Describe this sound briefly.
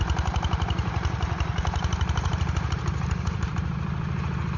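Two-wheel power tiller's single-cylinder diesel engine running under load as it tills soil, with a rapid, even beat that grows fainter as the machine moves away.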